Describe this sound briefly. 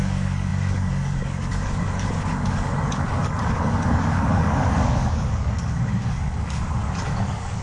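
Motorcycle engine running while riding slowly along a road.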